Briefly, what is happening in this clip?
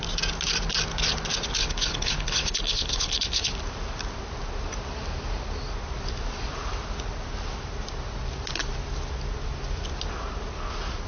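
Steel striker scraped down against flint to throw sparks for lighting a fire: scattered sharp clicks.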